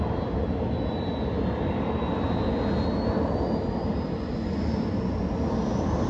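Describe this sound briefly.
Southwest Boeing 737's twin jet engines running up for takeoff.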